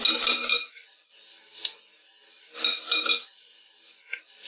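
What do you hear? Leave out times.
Metal kitchen utensils clinking and scraping: a palette knife and whisk knocking against a metal mixing bowl as whipped cream is scooped out onto the cake, with softer scraping of cream being spread.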